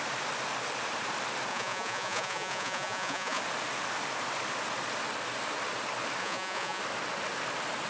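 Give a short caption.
Forest brook rushing and splashing over rocks in a small white-water cascade: a steady, loud wash of water close by.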